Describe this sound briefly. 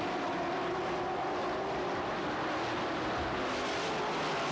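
Several race trucks' engines running at speed around a paved oval short track.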